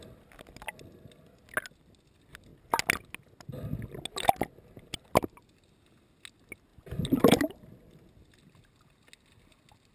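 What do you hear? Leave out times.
Water splashing and gurgling in irregular surges.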